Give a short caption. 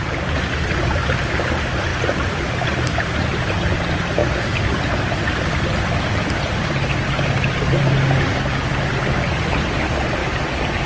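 Shallow creek water running steadily over rocks.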